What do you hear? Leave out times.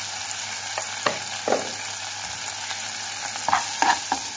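Onion-tomato masala sizzling in a metal pan while a metal spoon stirs and scrapes through the freshly added ground spices.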